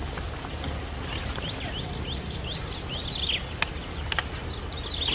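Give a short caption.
A flock of munias (emprit) chirping, many short, quickly falling calls overlapping and growing busier, over a steady low outdoor rumble.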